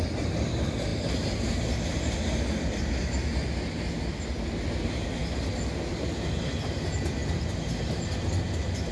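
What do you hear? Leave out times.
Double-stack container freight train rolling past, a steady low rumble of wheels and cars on the rails.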